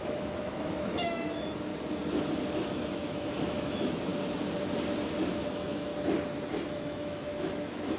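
Electric freight train, a locomotive pulling container wagons, running across a steel railway bridge: a continuous rumble with a steady whine underneath and the wheels clicking over rail joints. A brief high squeal sounds about one and a half seconds in.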